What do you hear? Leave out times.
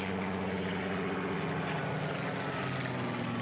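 A formation of many Spitfires flying past, their piston engines running together at a steady loud level. Several overlapping engine notes rise and fall in pitch as the aircraft pass.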